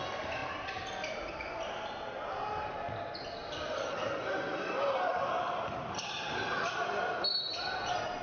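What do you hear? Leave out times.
Live basketball game sound in an echoing gym: the ball bouncing on the hardwood court amid crowd voices and shouts.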